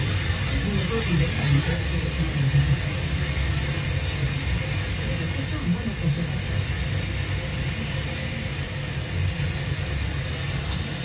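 FM radio receiver giving steady static hiss as a weak long-distance station fades out, with a faint voice barely showing through the noise.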